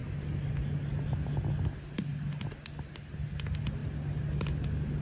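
Split firewood crackling in a folding metal fire pit: scattered sharp pops at irregular intervals, over a steady low hum.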